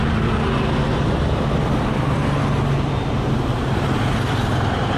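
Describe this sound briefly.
City road traffic: a continuous stream of vehicles passing, with engine and tyre noise that swells and fades as each goes by.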